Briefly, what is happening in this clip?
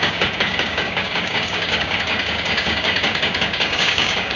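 Bamboo broom-stick making machine running: its electric motor drives rubber feed rollers with a fast, even rattle as bamboo sticks are pushed through and thrown out.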